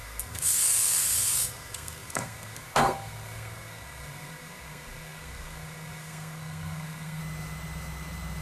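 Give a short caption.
Steady low room hum with a faint high whine.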